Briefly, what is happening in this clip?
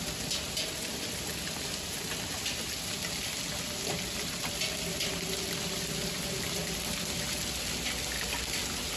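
Pea-sized hail falling steadily on grass and pavement: a constant hiss with scattered sharp ticks of single hailstones striking.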